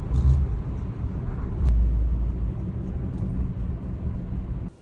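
Low, steady rumble of a moving vehicle, dropping away just before the end.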